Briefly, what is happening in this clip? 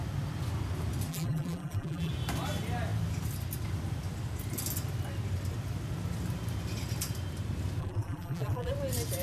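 Busy street-market background: a steady low rumble of traffic and engines, faint voices, and scattered sharp clicks and clatters from handling at a meat stall's counter.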